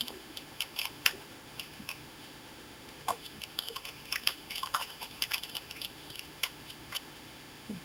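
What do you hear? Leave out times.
Computer keyboard being typed on: faint rapid key clicks in bursts, with short pauses between words.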